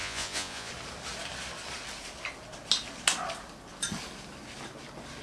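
People eating at a table: chewing and mouth sounds with scattered light clicks and taps of cutlery and dishes.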